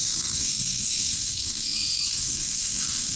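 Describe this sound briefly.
Narrow-belt power file sanding a steel clamp part held in a vise: a high motor whine that wavers as the load changes, over a steady hiss of belt on metal.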